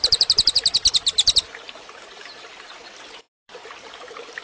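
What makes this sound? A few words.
songbird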